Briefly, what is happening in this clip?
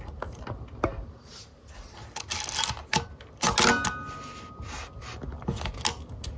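Fujica STX-1 35mm SLR being handled: scattered small mechanical clicks from its levers and buttons.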